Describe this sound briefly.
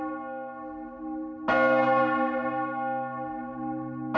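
Great church bell swung in full flight.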